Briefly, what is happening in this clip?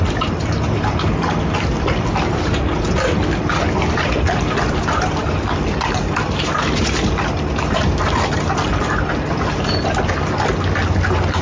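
Mastiffs eating raw chicken from a steel bowl: wet smacking and chewing with bones crunching, and now and then a sharper knock.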